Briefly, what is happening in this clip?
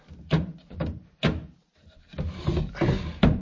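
Wooden cabinet drawers sliding open and shut in turn, each slide a rubbing noise, with several sharp knocks as drawers bang closed.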